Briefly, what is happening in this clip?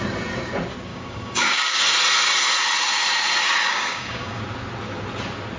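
Pressurized water spraying out of a bleed fitting on a hot tapping machine's housing.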